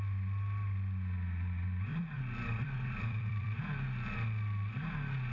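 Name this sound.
motorcycle engine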